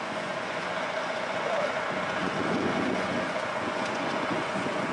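A vehicle engine running steadily, with a constant hum.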